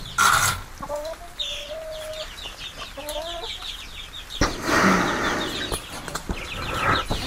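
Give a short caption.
Chickens clucking quietly in the coop, with a few faint clicks as wire is handled overhead.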